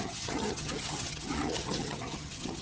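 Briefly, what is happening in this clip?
A litter of young puppies play-wrestling, giving many short whines and yips, with frequent scratching and rustling as their claws scrabble on the plastic bin and pee pads.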